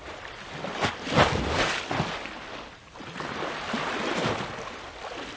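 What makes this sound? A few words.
water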